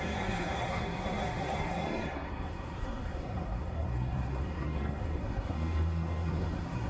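Seismic alert alarm sounding a steady multi-tone wail that cuts off about two seconds in, warning of an earthquake. After it stops there is a low street rumble.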